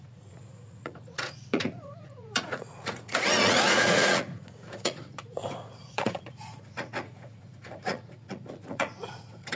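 Impact wrench running in one loud burst of about a second near the middle, spinning out the already-loosened 19 mm bolt of a lower control arm bushing. Scattered clicks and knocks of tools and metal parts being handled before and after.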